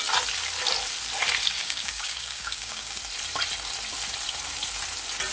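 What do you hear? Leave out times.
Fish deep-frying in hot oil in a cast-iron skillet: a continuous sizzle with scattered clicks and scrapes of a metal spatula.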